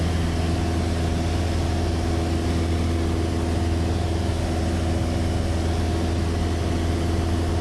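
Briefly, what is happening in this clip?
Single-engine light aircraft's piston engine and propeller running steadily in cruising flight, heard inside the cockpit as a loud, even low hum with steady tones above it and a wash of air noise.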